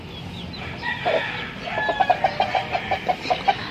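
Backyard chickens clucking, with a quick run of short clucks from about two seconds in and faint high chirps.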